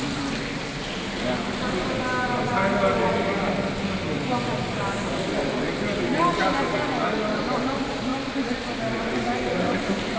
瑪利亞廣場 Marienplatz, Munich, Germany - In the gallery
walking In the gallery, Fountain